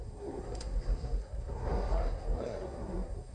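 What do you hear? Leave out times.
Earthquake simulator room shaking.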